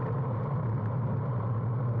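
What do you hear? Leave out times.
Steady rushing wind and tyre noise on a bike-mounted action camera's microphone as a road bike rides fast downhill, with a few faint ticks.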